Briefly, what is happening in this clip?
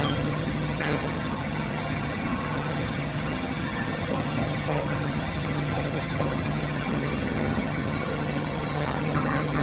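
Kobelco hydraulic excavator's diesel engine running steadily under work, with a few short thuds and knocks as buckets of soil are dumped into a dump truck's steel bed.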